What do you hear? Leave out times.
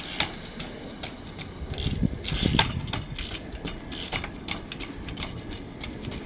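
Trials bike hopping across sandstone blocks: sharp knocks and rattles as the tyres and frame land on rock.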